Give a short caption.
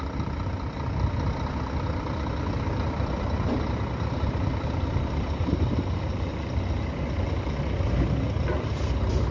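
Scania K360IB bus chassis's diesel engine running steadily as the bare chassis is driven down off a trailer.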